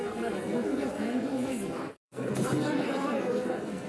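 Overlapping chatter of many voices around a crowded restaurant table, with no single clear speaker. The sound drops out completely for a split second a little past halfway, then the chatter carries on.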